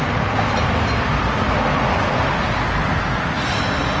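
Steady low background rumble and hiss, with no distinct events.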